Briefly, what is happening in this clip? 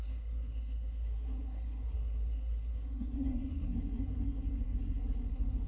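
Hyundai Robex 220-9A LC excavator's diesel engine and hydraulics, heard from inside the cab while the machine is working.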